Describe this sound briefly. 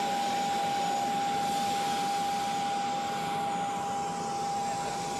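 Jet aircraft turbine engines idling on the apron: a steady rushing noise with a constant high-pitched whine.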